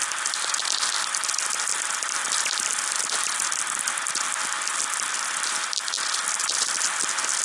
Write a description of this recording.
Evening natural atmospheric radio (VLF) lstening.